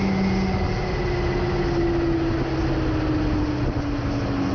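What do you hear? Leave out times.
Ursus 1224 Turbo tractor's six-cylinder turbocharged diesel engine running under way, heard from the cab.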